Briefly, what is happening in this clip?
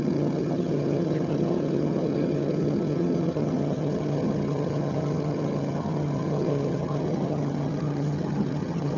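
Steady drone of an airliner cabin in flight.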